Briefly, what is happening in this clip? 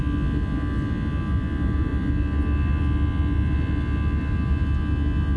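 Airliner cabin noise during the climb after takeoff: a steady, loud low rumble of engines and airflow with several steady whining tones over it.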